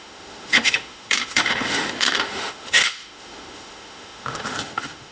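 Handling knocks and clatter as a plastic layout tool is handled and set down on a steel bar end and a steel table: about half a dozen sharp clicks and knocks over the first three seconds, then a softer rattle near the end.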